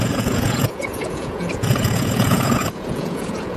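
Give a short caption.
Flat hand file scraping back and forth across the cut edge of a clamped aluminium plate.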